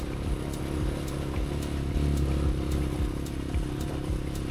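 Viar Karya three-wheeler's engine running slow and steady in first gear as it crawls over a rough, broken gravel track, with light knocks and rattles from the bumps.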